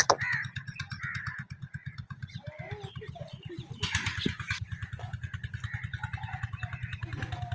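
An engine idling steadily, a fast even low pulsing throughout, with birds chirping over it and a sharp knock right at the start.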